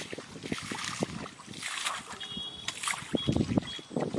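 Shallow canal water splashing and sloshing in a run of short, irregular strokes as hands work a steel bowl through it, with louder sloshes around the middle and near the end.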